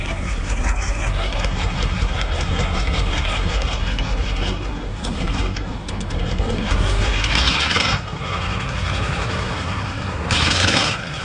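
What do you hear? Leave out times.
Engine and tracks of a tracked military all-terrain carrier running steadily as it crawls along, a continuous low rumbling note.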